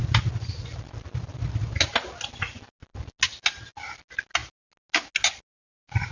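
Scattered light clicks and ticks of a hand tool and small parts knocking against a bicycle pedal as it is worked on by hand. There are about ten irregular clicks, the loudest about five seconds in, with near silence between them.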